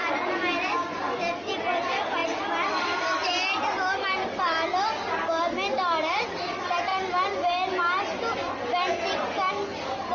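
Only speech: a young girl's voice talking, with other children's voices overlapping at times.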